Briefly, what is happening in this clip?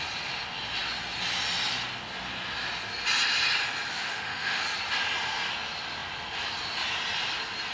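BR Standard Class 5 steam locomotive 73156 moving off slowly with its cylinder drain cocks open.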